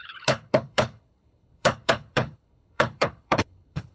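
Sharp knocks on wood in three quick runs: three knocks, three more, then four, with a falling whistle-like tone fading out over the first second.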